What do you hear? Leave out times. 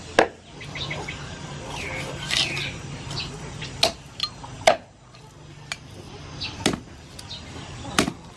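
Heavy cleaver chopping through raw pork ribs onto a thick wooden chopping board: about a dozen sharp, irregularly spaced strikes.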